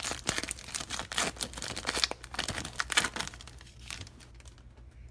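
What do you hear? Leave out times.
Wrapper of a three-card Pokémon trading card pack being torn open and crinkled.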